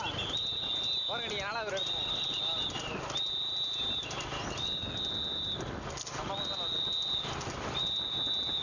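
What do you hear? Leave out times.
A loud, excited voice shouting or calling over the race.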